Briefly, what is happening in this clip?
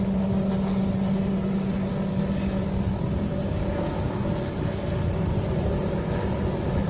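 Helicopter hovering while it works a suspended aerial tree-trimming saw.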